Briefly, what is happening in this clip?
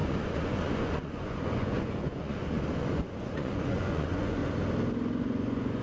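Harley-Davidson Sport Glide's Milwaukee-Eight 107 V-twin running at road speed, mixed with wind noise on the microphone.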